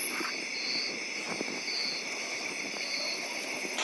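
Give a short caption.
Night chorus of crickets chirping steadily in regular pulses, with a few sharp knocks.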